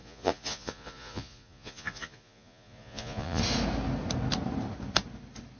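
Handling noise from fingers working a plug in a tablet's charging port: a few light clicks and taps, then a stretch of rustling from about three seconds in, with one sharper click near the end.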